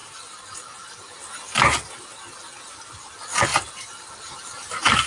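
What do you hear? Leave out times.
Knife cutting an onion into wedges on a wooden chopping board.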